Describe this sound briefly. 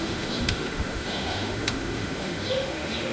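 Small birds chirping in the background, short high chirps repeating irregularly.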